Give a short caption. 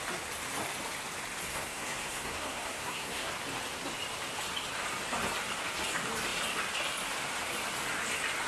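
Heavy hailstorm: hail and rain falling hard and steadily, a dense hiss full of small clicks as hailstones strike the ground, deck and plants.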